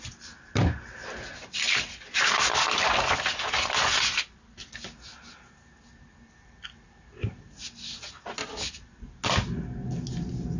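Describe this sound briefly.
Sheets of paper being handled and slid on a cutting mat.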